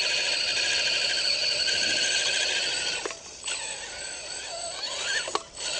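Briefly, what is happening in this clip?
Electric motor and gear drivetrain of a radio-controlled scale crawler truck whining as it crawls through mud, the high whine dropping out briefly several times as the throttle comes off and on.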